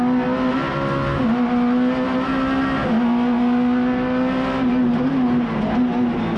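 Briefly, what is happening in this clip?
Race car engine heard from inside the cabin, held at high revs through a slalom, its pitch dipping and climbing back several times as the driver lifts off and changes gear between cone chicanes.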